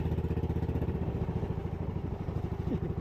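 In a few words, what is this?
engine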